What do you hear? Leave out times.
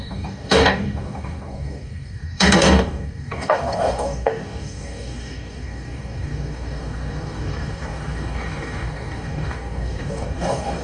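Spoons knocking against a nonstick wok a few times.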